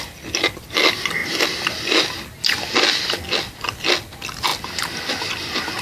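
A person chewing a mouthful of kettle-cooked potato chips: faint, irregular crunches following one another throughout.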